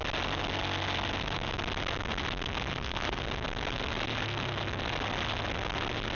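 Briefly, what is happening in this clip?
Steady low engine drone with heavy road and wind noise, heard from inside a moving vehicle; loud and overloaded.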